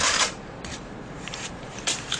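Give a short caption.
Close-miked eating and food-handling noises at a takeout tray.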